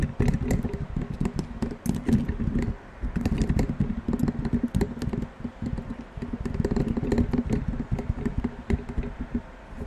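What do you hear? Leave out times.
Rapid, irregular tapping.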